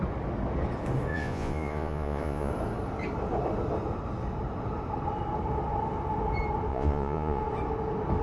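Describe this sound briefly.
Running sound inside a JR East E233-0 series electric train with Mitsubishi IGBT inverter drive: steady wheel-and-rail noise with scattered clicks over rail joints.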